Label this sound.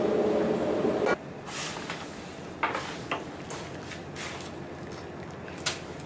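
noodle strainer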